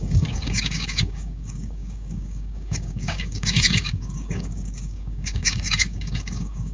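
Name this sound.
fingers rubbing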